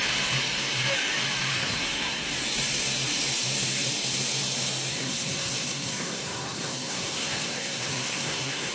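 Robotic paint-spray guns hissing steadily over a car body, over a constant low hum.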